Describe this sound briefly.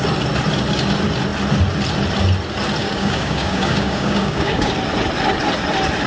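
Kemroc hydraulic drum cutter on an excavator, its pick-studded drums grinding through rock and concrete, with the excavator's engine running.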